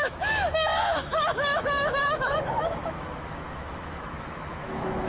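A woman crying hard in short, high-pitched sobbing wails, which break off for a couple of seconds of steady traffic hum before a long, falling wail near the end.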